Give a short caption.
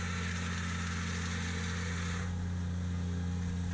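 Engine of a ride-on spike aerator running steadily at working speed as it drives over loose soil, with a higher whine that comes and goes.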